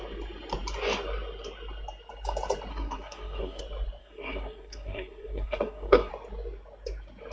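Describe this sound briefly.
Irregular clicking and tapping of a computer keyboard and mouse as a post is typed, edited and scheduled, with a faint steady high-pitched whine in the background.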